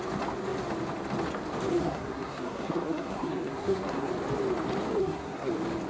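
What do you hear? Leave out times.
Off-road vehicle engine running steadily at low revs, its note wavering a little, over a continuous rushing noise as it works along a flooded lane.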